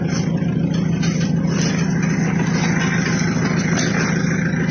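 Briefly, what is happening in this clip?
A steady, low machine hum, with a couple of faint clicks.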